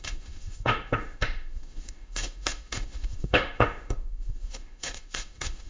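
A deck of tarot cards being shuffled by hand, overhand-style: a quick, irregular run of soft card slaps and flicks, several a second.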